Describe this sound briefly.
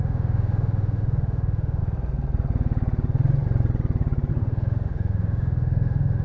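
Royal Enfield Classic 350's single-cylinder engine and exhaust running steadily as the motorcycle is ridden.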